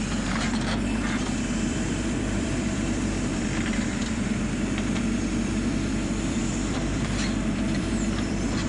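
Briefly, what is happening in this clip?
JCB 4CX backhoe loader's diesel engine running steadily under hydraulic load as the rear backhoe drags its bucket across loose gravel.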